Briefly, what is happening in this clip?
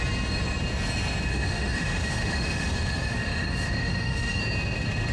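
Freight train cars rolling past with a steady low rumble.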